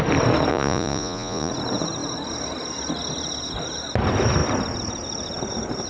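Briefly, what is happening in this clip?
Aerial firework shells bursting.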